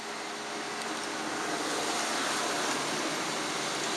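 A gust of wind: a steady rushing noise that grows louder over the first couple of seconds and then holds.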